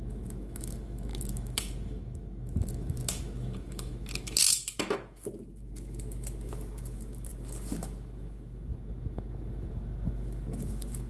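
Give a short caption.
Plastic shrink-wrap on a sketchbook being slit with a snap-off utility knife and peeled off.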